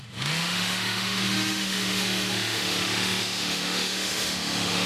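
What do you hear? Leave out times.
Engine of a lifted mud-bog pickup running steadily.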